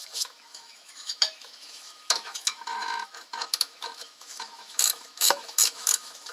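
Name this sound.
ratchet wrench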